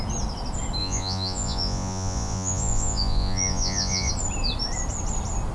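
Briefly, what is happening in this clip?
Songbirds singing in riverside trees and reeds: short high chirps and whistles.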